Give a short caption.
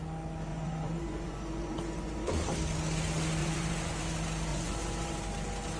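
Putzmeister concrete line pump running in reverse.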